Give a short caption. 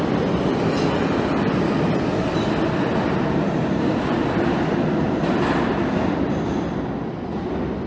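Kawasaki R142A subway train pulling out of the station and accelerating. Its electric propulsion gives a whine that steps up and rises in pitch over the rumble of the wheels on the rails.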